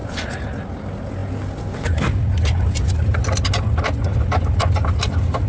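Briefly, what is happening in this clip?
Scattered metal clicks and knocks from work on a cast-iron surface grinder, over a steady low rumble.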